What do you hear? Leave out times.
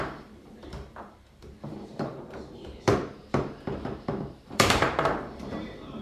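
Foosball table in play on an Ullrich table: irregular sharp knocks and clacks as the ball is struck by the figures, rattles against the table walls and the rods jolt in their bearings.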